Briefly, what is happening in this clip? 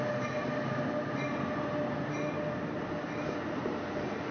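NJ Transit ALP-46 electric locomotive pulling a train into a station.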